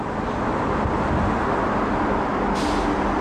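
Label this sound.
train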